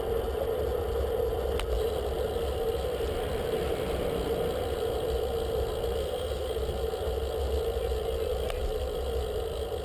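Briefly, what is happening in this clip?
Steady wind rush and road rumble on a bicycle-mounted camera riding at speed, with a constant droning hum and a few faint clicks.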